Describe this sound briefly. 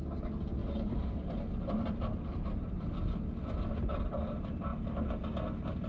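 JCB Pothole Pro's diesel engine running steadily, heard from inside the cab, with two stretches of heavier working sound as the digging arm moves under hydraulic load.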